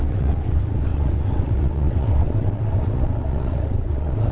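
Car ferry under way: its engines make a steady low drone, with water rushing along the hull.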